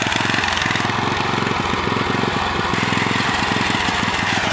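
Small riding-mower engine on a custom lawn-tractor drag racer running steadily at idle, an even rapid putter with no revving.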